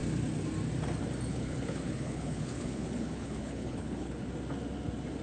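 Heavy diesel engine running with a steady, low, even rumble.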